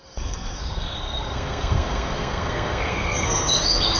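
Outdoor garden ambience: a steady low rumble with songbirds chirping, the chirps coming more often near the end.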